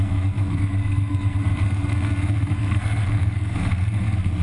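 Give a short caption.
1991 Mazda Miata's 1.6-litre four-cylinder engine, with stock exhaust, running hard at track speed, heard from inside the cabin over heavy road and wind rumble. The engine note shifts in pitch a few times through the lap.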